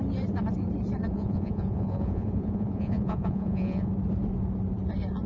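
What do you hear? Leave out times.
Steady low drone of a car heard from inside the cabin, with a constant hum throughout.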